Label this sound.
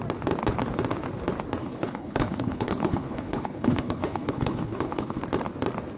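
fireworks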